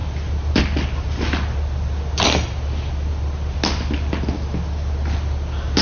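Hockey stick blade tapping and clacking on a puck over hard ground, a few scattered taps with one sharper, louder crack about two and a half seconds in.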